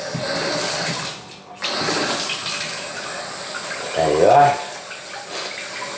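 Kitchen tap running as hands are washed under it, a steady rush of water that briefly cuts out about a second in. A short voiced sound is heard about four seconds in.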